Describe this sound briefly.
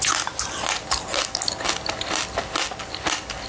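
Chewing a crunchy mouthful of sesame seeds, buckwheat and frozen passion fruit: dense, rapid crunching and crackling, over and over.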